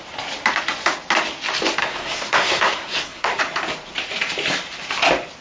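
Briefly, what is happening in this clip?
Plastic parts of a Henry vacuum cleaner knocking and clattering against each other and the bathtub as they are handled and taken apart: scattered clicks and knocks.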